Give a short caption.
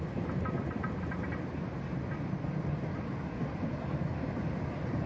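Andrew Barclay diesel shunting locomotive running under load as it moves slowly, pushing another diesel shunter along the rails.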